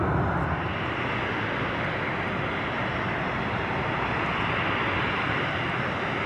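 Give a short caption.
Boeing 737-400's CFM56 turbofan engines running at low power as the jet taxis, a steady jet noise with a high whine.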